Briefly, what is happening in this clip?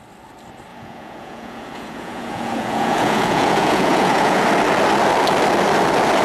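Long Island Rail Road M7 electric multiple-unit train passing through the station at speed without stopping.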